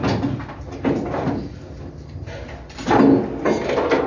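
Knocks and clatter from office desks and partition panels being handled and taken apart, with the loudest clunk about three seconds in.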